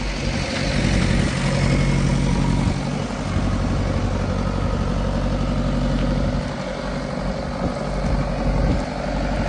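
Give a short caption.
Diesel engine of heavy farm and construction machinery running under changing load, rising and easing.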